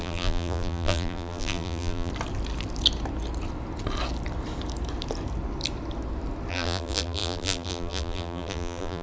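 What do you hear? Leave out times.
Close-miked eating: a person chewing and taking crunchy bites of food, with irregular sharp crunches over a low steady hum.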